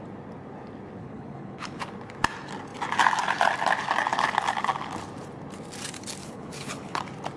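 A few sharp plastic clicks, then ice cubes rattling hard in a plastic cup of iced coffee as it is shaken for about two seconds. Scattered clicks and taps follow near the end.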